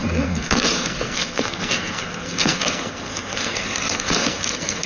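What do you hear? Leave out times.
Bubble wrap crinkling and crackling as it is cut with a kitchen knife and pulled open off a box.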